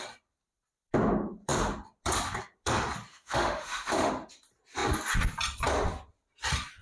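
About a dozen heavy blows, roughly one every half second to second, as a built-in cupboard is broken apart. The blows come faster for a moment past the middle and stop abruptly near the end.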